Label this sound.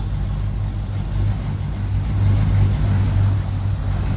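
hum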